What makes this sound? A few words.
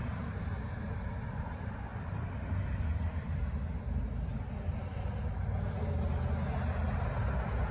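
ambient noise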